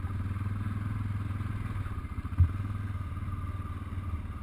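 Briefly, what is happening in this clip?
Honda off-road vehicle engine running at a low, steady trail pace with a low drone, along with rattling and scraping from the machine over rough ground.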